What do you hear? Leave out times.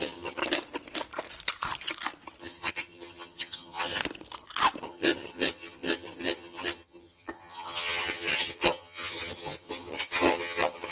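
Close-miked crunching and chewing of crispy fried birria tacos, bite after bite.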